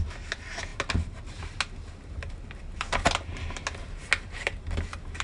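Sheet of origami paper being folded and creased by hand: soft rustling with irregular sharp little clicks and crackles as the fingers press the folds flat.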